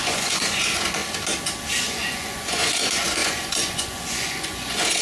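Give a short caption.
A scalpel cutting the thin flashing of a cast foam part along a steel ruler: faint scraping with a few light clicks.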